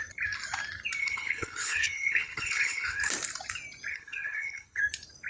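Forest birds calling: a steady run of short chirped notes, each a quick sliding whistle, about two or three a second. One sharp snap about three seconds in.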